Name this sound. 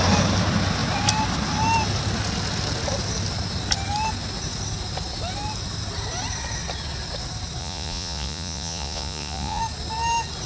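car, monkey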